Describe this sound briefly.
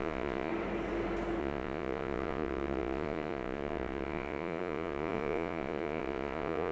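Singapore MRT Circle Line train running, heard inside the passenger car: a steady rumble of wheels and running gear.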